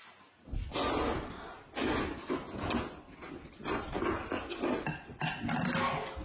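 Noodles slurped loudly in repeated bursts, mixed with clicks of chopsticks against bowls and dishes; it starts about half a second in.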